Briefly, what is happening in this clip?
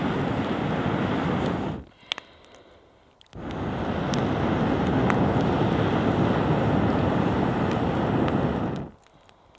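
Air rushing through a telescopic fire blower tube (a pocket bellows) into campfire embers.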